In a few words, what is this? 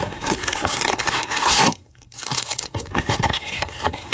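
card pack wrapper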